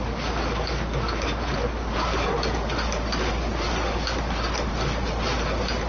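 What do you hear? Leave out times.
Yamada YS FZ-53 four-stroke glow engine being primed by hand: the propeller is flipped over again and again.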